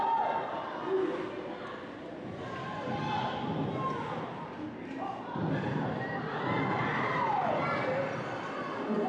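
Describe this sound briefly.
Ice arena noise during a youth hockey game: high-pitched shouts and calls from players and spectators, with thuds from sticks, puck and boards, all echoing in the rink.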